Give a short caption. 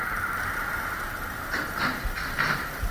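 Footsteps on concrete pavement.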